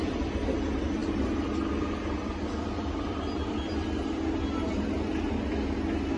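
Light rail tram running past at close range, a steady low rumble of its wheels on the track.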